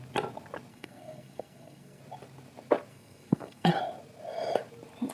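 Close-up mouth sounds of a person drinking buttermilk from a glass: small lip smacks and mouth clicks, then two louder gulps about three and a half and four and a half seconds in.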